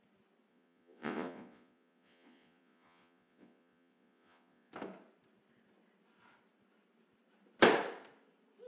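A hollow plastic tub knocking against a hardwood floor: three sharp knocks a few seconds apart, the loudest about seven and a half seconds in, then a couple of lighter taps.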